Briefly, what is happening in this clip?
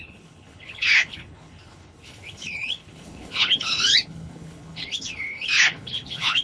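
Indian ringneck parakeets squawking.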